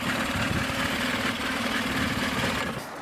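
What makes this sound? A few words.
outboard motor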